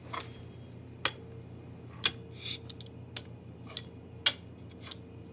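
Knife blade pressing down through croissant dough and tapping the stone countertop with each cut: about nine short, sharp clicks, roughly one every half-second to second.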